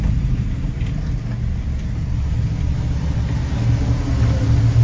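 Low, steady engine and road rumble of an off-road vehicle heard from inside its cab while driving slowly; it swells slightly near the end.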